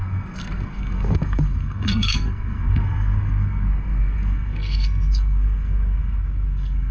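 A metal fork clinking and scraping against a ceramic plate as it cuts a piece off a roll cake, with two short clinks about two and five seconds in, over a low steady hum.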